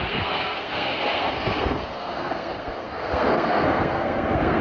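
Jet roar from the Red Arrows' formation of nine BAE Hawk T1 jets flying past. The sound is a steady, even roar that grows louder and deeper about three seconds in.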